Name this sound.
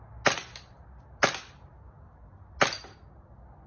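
BB pistol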